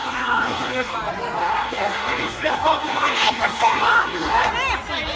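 Spectators' overlapping voices, chattering and calling out, with a run of high-pitched shouts through the middle.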